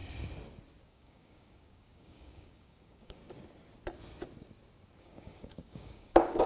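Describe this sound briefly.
Small clicks and knocks of plastic and metal parts handled by hand as a felt seal and bearing pieces are fitted into a plastic wheel hub.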